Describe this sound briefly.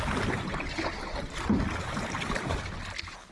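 Canoe paddles dipping and splashing beside an aluminum canoe, with water swishing along the hull, in irregular strokes.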